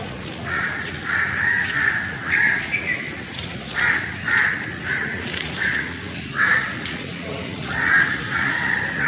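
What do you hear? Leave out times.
Birds calling over and over in short, quick runs, with a steady low background rumble underneath.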